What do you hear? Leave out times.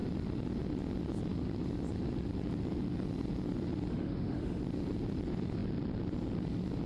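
Steady low rumble of jet engines and rushing air heard inside an airliner cabin in flight.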